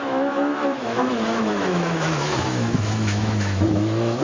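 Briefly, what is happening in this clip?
Rally car engine running hard at high revs, heard but not yet in sight.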